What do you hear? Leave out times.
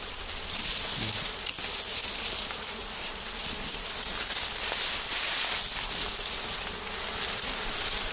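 Wild honeybees buzzing in numbers as a steady hum, with a few sharp clicks.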